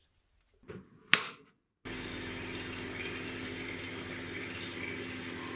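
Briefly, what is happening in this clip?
Two sharp knocks.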